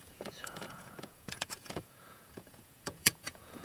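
Hobby nippers cutting a part off a Bandai plastic model kit's runner: a few faint clicks and handling noises, with the sharpest snip about three seconds in. The runner is of hard, stiff plastic.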